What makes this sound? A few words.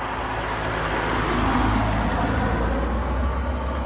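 car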